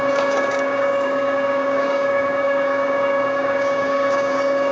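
A steady machine hum holding one constant pitch with several overtones above it, over a faint rushing noise.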